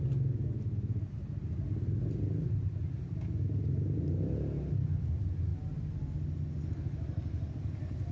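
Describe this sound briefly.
A motor vehicle's engine running steadily, with low voices of people in the background.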